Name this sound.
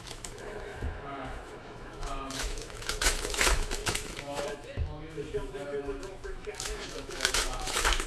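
card packs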